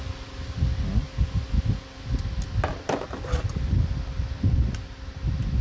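Handling noise of small flush-valve parts being taken out of a cardboard box: repeated dull bumps and knocks, with a few sharp clicks and rattles about three seconds in and one more near the end, over a faint steady hum.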